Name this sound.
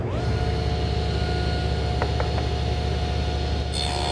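table saw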